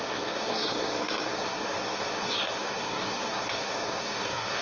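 Small Phillips screwdriver turning a screw out of the plastic battery casing of a Solio Classic solar charger: a few faint, sharp clicks and ticks, scattered about a second apart, over a faint steady hiss.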